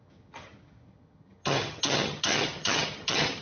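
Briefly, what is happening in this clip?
Hammer blows ringing on a steel pin, driving it down through a sander part held in a bench vise.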